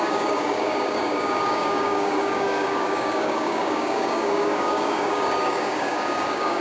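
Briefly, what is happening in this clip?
Late-1980s Kirby Heritage II upright vacuum motor running steadily while driving its Rug Renovator carpet-shampoo attachment. It gives an even, loud whine whose pitch wavers slightly up and down.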